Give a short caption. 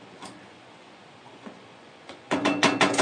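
Sheet-metal parts of an old Craftsman steel tool chest being handled and slid in and out: scattered metal clanks, knocks and scrapes.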